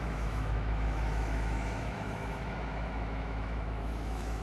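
Steady low background rumble with a faint even hiss.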